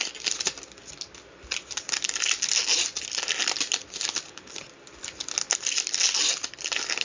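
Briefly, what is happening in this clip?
Foil trading-card pack wrappers crinkling and tearing as packs are handled and opened one after another, an irregular run of rustling bursts.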